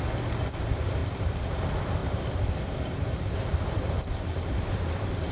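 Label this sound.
songbird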